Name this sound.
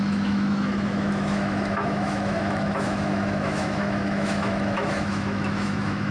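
washing machine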